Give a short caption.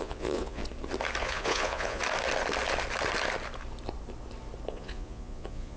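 Close-up crunching as a person bites and chews hard, dry chunks of arrowroot starch: irregular crisp crunches.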